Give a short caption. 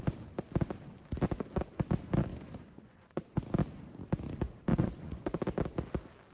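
Dense, rapid barrage of shots and bursts from several consumer firework cakes firing at once.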